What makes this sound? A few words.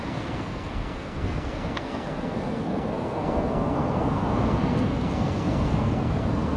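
ocean waves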